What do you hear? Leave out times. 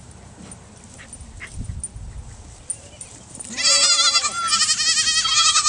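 Young goat kids bleating again and again in high, quavering calls.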